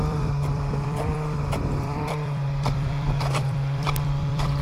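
A small petrol engine idling steadily, with irregular sharp knocks of a wooden-handled pole striking ice as a sawn slot in lake ice is broken open.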